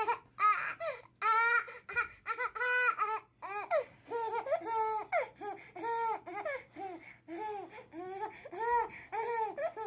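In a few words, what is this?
dog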